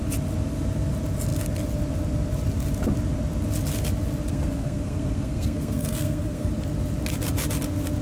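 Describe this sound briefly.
Plastic cling film and bubble wrap being cut and peeled off a cardboard box: a scatter of short crackles and rustles over a steady low hum.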